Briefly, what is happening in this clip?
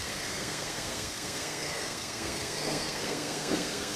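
Pressure washer wand spraying a high-pressure jet of water onto a car's front grille and bumper: a steady hiss of spray.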